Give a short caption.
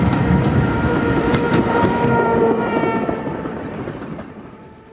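A brass band holding a single note while riding on a passing steam train, with the train's running noise and wheel clicks.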